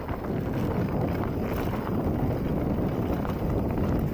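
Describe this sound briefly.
Wind buffeting the microphone over a mountain bike ridden fast on a dirt singletrack: knobby tyres rolling over the ground and the bike rattling and knocking over bumps.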